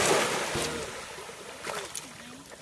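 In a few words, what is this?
dog splash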